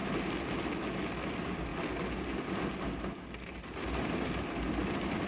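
Rain falling on a car's roof and glass, heard from inside the car: a steady, even hiss with a low rumble underneath, dipping briefly about three seconds in.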